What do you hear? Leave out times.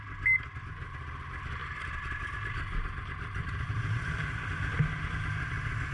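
Ski-Doo snowmobile engine running.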